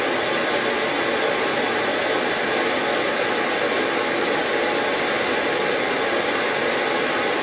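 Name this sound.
propane torch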